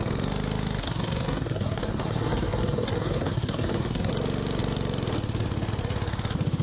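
Small gasoline engine of a converted power-chair go-kart running under load as it drives, its pitch rising and falling a few times with the throttle.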